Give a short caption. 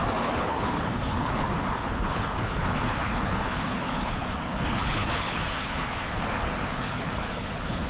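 Heavy wind buffeting on the microphone over the rumble of a moving vehicle.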